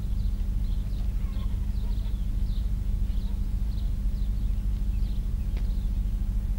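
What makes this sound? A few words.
goose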